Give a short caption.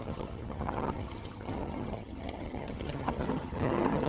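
Mountain bike being ridden along a rough, grassy dirt singletrack: tyre noise and dry grass brushing the bike, with frequent knocks and rattles from the bike over the bumps and wind on the microphone.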